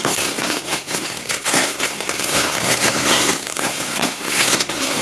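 Clear plastic film wrapping torn open and crinkled by hand: a continuous crackle with many sharp snaps, the loudest about four seconds in.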